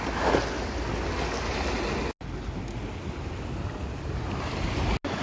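Sea waves washing and breaking against a rocky shore, a steady rushing with wind buffeting the microphone. The sound cuts out briefly twice.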